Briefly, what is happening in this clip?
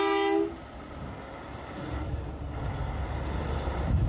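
Semi-truck tractor's diesel engine pulling away under load, its pitch climbing and dropping back with each upshift.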